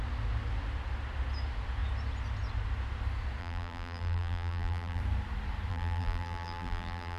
Tempelhof, Berlin, Germany - Tempelhofer Feld - An der Ringbahn
It's almost summer, early in the morning, the larks are very audible, also the traffic from the highway. Commuter trains passing by occasionally.